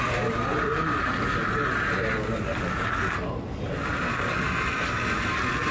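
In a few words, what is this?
robot car motor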